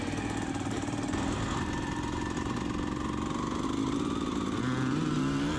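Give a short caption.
1999 Honda CR250R's 250 cc single-cylinder two-stroke engine running.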